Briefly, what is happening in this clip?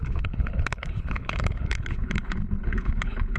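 Wind buffeting a handlebar-mounted microphone as tyres roll fast over a dirt trail, with frequent sharp clicks and rattles from the rig being pulled along.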